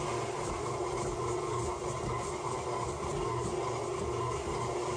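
KitchenAid tilt-head stand mixer running steadily as it kneads a sticky pretzel dough in its steel bowl, its motor hum carrying a rhythmic low churning from the dough turning.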